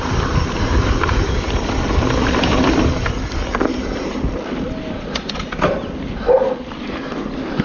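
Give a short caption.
Mountain bike riding a trail: wind rumbling on the microphone over tyre and bike noise.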